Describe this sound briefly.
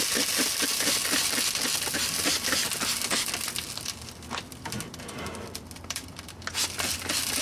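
Plastic singing toilet paper holder burning inside a microwave oven.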